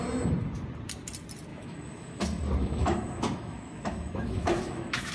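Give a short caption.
Injection molding machine running its cycle on a plastic cutlery mold: a series of sharp clacks and rattles.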